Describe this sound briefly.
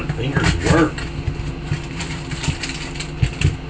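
Trading cards and their plastic holders and foil pack wrapping being handled: scattered light clicks, taps and crinkles over a steady low hum.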